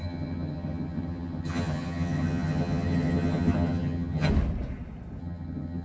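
Kintetsu 1620 series electric train standing at the platform as its sliding doors close: a rush of noise for about three seconds that ends in a sharp thump, over the train's steady low hum.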